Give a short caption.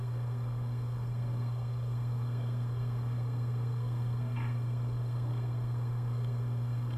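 Steady low hum at an even level.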